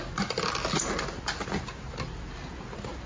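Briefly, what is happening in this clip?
Thin white cardboard magazine file being folded and assembled by hand.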